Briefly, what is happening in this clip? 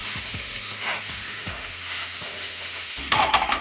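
A metal spatula stirs and scrapes sliced kakoda (spiny gourd) around a kadhai while the vegetables sizzle in hot oil as they fry.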